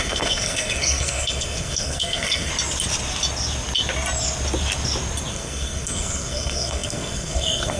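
Steady high-pitched insect whine, cricket-like, with short falling chirps repeating every second or so and a few light clicks and snaps.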